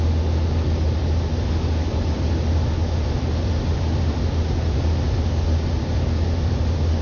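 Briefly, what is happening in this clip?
Harvest machinery running steadily: a constant deep engine hum with an even rushing noise over it.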